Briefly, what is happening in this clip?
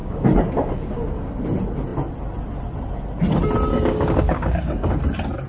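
Moving train heard from inside the carriage: a steady low running rumble with occasional knocks from the wheels and rails.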